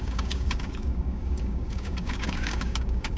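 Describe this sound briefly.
Paper takeout bag rustling and crinkling while a hand rummages in it and pulls out a carton of onion rings, with scattered small crackles and clicks of paper and packaging. A steady low hum lies under it.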